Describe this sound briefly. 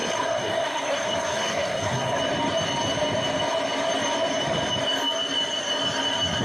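Steady, high-pitched machine whine of several held tones over a rushing background.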